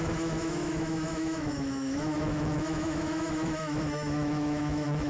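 Quadcopter drone's motors and propellers running with a steady, loud buzzing whine. The pitch dips briefly about one and a half seconds in, then holds steady again.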